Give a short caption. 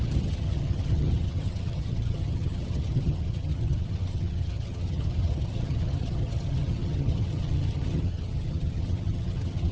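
Inside a moving car's cabin in rain: a steady low rumble of engine and tyres on the road, with the hiss of rain on the windscreen.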